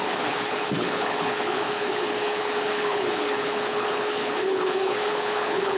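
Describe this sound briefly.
Steady whooshing hum of a running machine, like an appliance or fan, with a constant low tone and no change in level.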